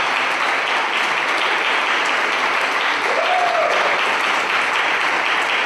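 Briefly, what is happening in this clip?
Concert audience applauding.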